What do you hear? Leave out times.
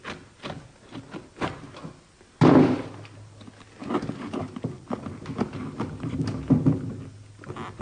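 Razor knife cutting and sawing through a rubber-and-nylon insulated winter boot, with scraping and rustling as the boot is pulled and turned on a table. Two sharp knocks stand out.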